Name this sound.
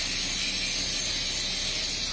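hiss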